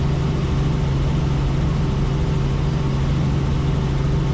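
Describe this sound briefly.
Helicopter in flight: a loud, steady drone with a strong low hum and a few fainter steady tones over a wide rushing noise.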